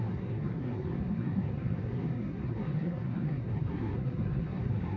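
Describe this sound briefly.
Cabin noise inside an Airbus A320neo taxiing: a steady, loud rumble with a droning hum over it, the engines at taxi thrust and not yet spooled up for takeoff.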